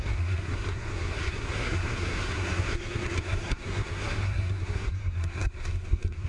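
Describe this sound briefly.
Honda kart engine at race speed heard from on board the kart, its pitch climbing on the straights and falling away into the corners several times. Heavy wind rumble on the microphone runs underneath.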